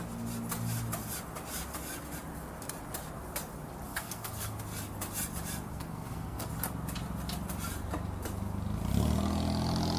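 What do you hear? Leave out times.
Steady street-traffic engine hum with repeated metal clicks and scrapes of tongs on a flat-top griddle.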